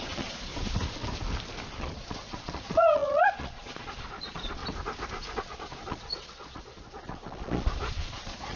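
Mountainboard wheels rolling over a rough, wet dirt trail: a steady rumble with irregular rattles and knocks. About three seconds in, a short wavering high-pitched call, the loudest sound, dips and rises for about half a second.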